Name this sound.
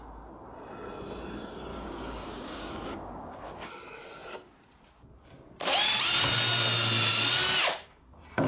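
drill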